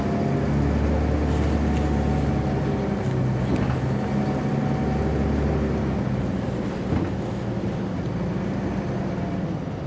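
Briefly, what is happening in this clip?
Cummins ISC straight-six diesel of a 1999 NovaBus RTS transit bus heard from on board.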